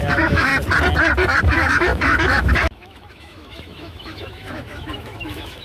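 A flock of penned ducks quacking loudly, many harsh calls overlapping. About three seconds in the sound cuts off suddenly, leaving only faint farmyard background.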